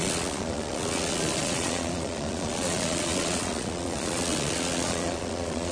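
UV flatbed inkjet printer running, its print carriage sweeping back and forth over the metal panel: a steady machine hum with a hiss that swells and fades about every second and a half as the carriage passes.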